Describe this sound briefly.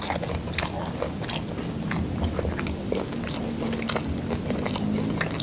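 Crunching bites into a crisp fried ham-and-cheese roll and chewing.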